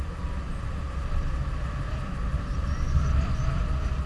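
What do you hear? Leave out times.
Steady low wind rumble buffeting the camera microphone of a paraglider in flight, with a faint, slowly wavering hum underneath.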